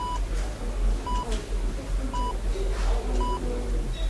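Hospital patient monitor beeping faintly: four short, even beeps about a second apart, over a faint low hum.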